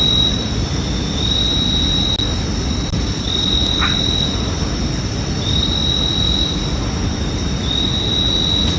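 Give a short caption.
Night insects trilling in a steady high-pitched chorus.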